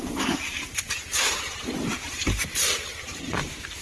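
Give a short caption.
Footsteps swishing through tall grass and weeds.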